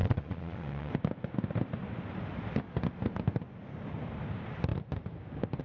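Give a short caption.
Fireworks display.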